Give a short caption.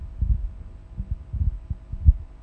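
Irregular dull low thumps over a steady electrical hum: microphone handling noise as a mic is passed around.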